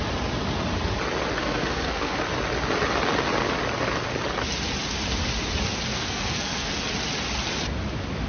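Heavy rain pouring steadily onto a flooded lawn and a tent's rainfly, splashing into ankle-deep standing water. The character of the hiss shifts abruptly three times.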